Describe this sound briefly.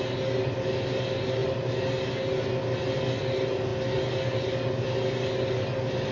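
Drum coffee roaster running steadily: the even hum of its motor and fan, with two steady tones over a hiss and no change in level.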